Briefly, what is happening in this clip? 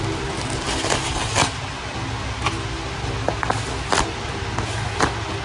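Paper and packing tape being handled: crinkling and irregular sharp crackles as a tape-covered paper squishy is taken out of its paper box and squeezed.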